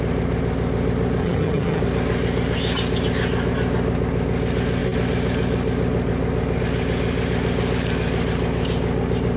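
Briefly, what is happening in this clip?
A 4x4's engine running steadily at low revs as it crawls through mud. The drone holds an even pitch throughout.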